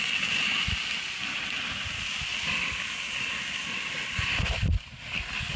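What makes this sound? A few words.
sizzling steak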